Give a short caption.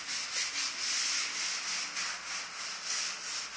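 Sandpaper rubbing over the base-coated steel body of a 1940 Mercury convertible in repeated back-and-forth strokes, a scratchy rasp that rises and falls with each stroke: a light sanding of the base coat before clear coat.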